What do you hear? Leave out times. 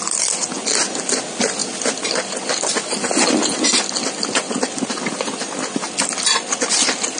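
A person chewing and biting mouthfuls of fried rice close to the microphone.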